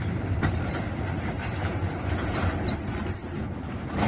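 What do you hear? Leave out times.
Small 2 ft narrow-gauge locomotive running with its train along the track: a steady low engine drone under continual rattling and clanking as the train bounces along.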